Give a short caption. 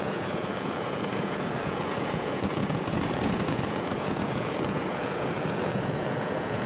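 Stockpiled fireworks at a fireworks market exploding in a continuous, dense crackle of bangs and pops as the market burns.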